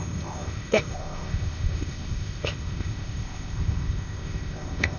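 Glutinous rice balls dropped by hand into a pot of hot water, three short plops about a second, two and a half and five seconds in. A steady high insect trill runs underneath.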